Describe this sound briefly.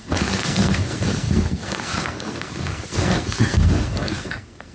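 Handling noise close to the microphone.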